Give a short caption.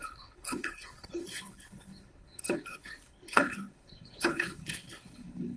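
Large tailoring shears snipping small clips into a blouse neckline's seam allowance around its curves.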